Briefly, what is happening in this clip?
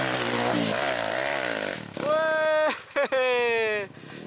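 A dirt bike engine revs hard and unevenly under load as the bike climbs a steep slope.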